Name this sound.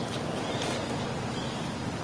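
outdoor ambience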